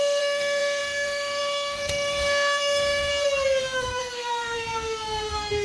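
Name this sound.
siren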